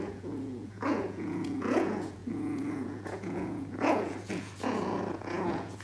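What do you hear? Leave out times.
Two Yorkshire terrier puppies, about three months old, growling at each other in play-fighting: a string of short growls that rise and fall in pitch, with a few sharper yips among them.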